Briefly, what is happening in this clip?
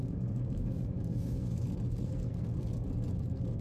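Steady road noise inside a moving car on a wet expressway: an even low hum of engine and tyres.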